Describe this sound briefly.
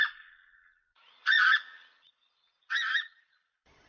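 Taiga bean goose calling: a few honks.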